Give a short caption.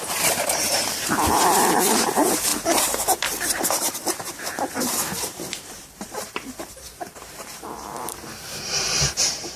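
Ten-day-old Labrador puppies nursing from their mother: snuffling breaths, wet suckling clicks and rustling of fur and bodies.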